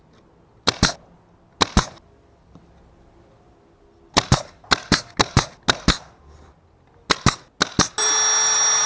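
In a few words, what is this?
power tool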